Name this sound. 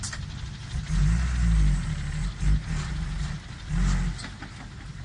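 dump truck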